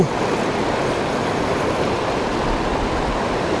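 Steady rush of a river running over rocks and boulders.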